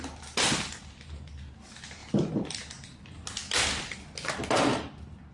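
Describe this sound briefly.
Large plastic bag of BTMS flakes crinkling and rustling as it is handled and opened.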